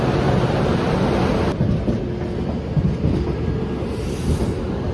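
Loud rumble and rush of an Indian Railways locomotive moving close alongside, with a clickety-clack of wheels on rails. It cuts off sharply about two seconds in, leaving a quieter low rumble.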